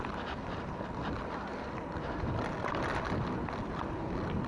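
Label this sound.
wind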